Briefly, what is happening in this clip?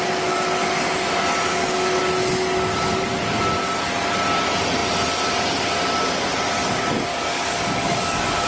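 Business jet turbofan engines running at low power, a steady whine over a rush of jet noise.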